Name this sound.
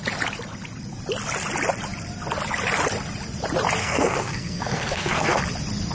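wading footsteps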